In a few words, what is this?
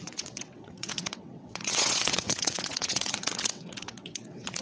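packaging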